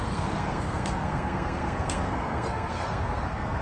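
Steady low background rumble outdoors, with a couple of faint sharp clicks about one and two seconds in.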